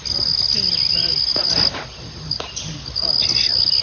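An insect's high, steady buzzing trill in bouts that stop and start: from about half a second in to nearly two seconds, a brief burst, then again from about three seconds on.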